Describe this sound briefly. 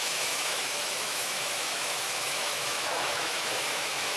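Baader 52 fish-skinning machine running, with the steady hiss of its water sprays.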